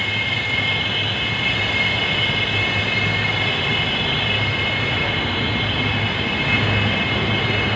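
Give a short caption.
Air handling unit blower fans running: a loud, steady rush of air with a whine of several high tones over a low hum.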